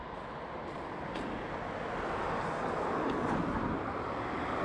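Road traffic: a car's tyre and engine noise growing louder as it approaches and passes close by.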